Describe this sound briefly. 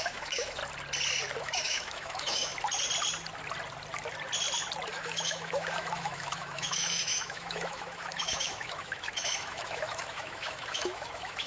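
Female pelatuk sampit woodpecker calling in rapid, high chattering trills.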